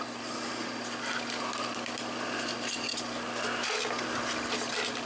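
Light handling noise of a screen protector being held against a smartphone's screen and lined up: scattered small clicks, taps and rustles, with one louder tap about four seconds in.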